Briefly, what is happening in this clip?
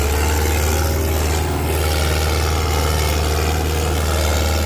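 Diesel tractor engines running hard in a tractor pulling contest, a loud steady low drone whose pitch wavers slightly.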